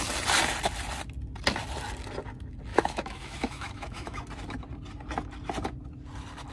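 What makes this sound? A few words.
paper rustling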